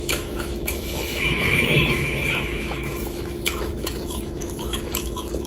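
Close-up chewing and biting of Hawaiian barbecue short ribs: irregular small clicks and mouth sounds from eating, over a faint steady hum.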